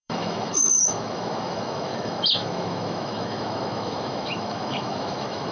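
Small bird calls over a quiet background: one loud, high, wavering call about half a second in, lasting under half a second, then a single short chirp and a few fainter chirps near the end.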